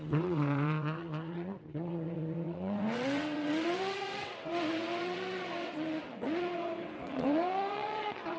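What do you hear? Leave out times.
BMW 3 Series rally cars at full throttle on a gravel stage. The engine note climbs through the revs and drops sharply several times at gear changes and lifts, over a clatter of loose gravel.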